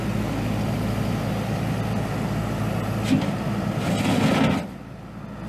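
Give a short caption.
Kubota SVL95-2 skid steer's four-cylinder turbo diesel engine running steadily.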